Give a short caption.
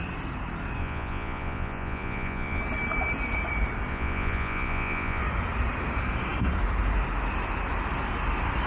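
City street traffic: steady road noise from cars on a wide multi-lane avenue.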